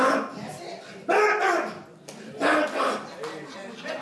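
A preacher giving three short shouted exclamations about a second apart, with quieter gaps between them.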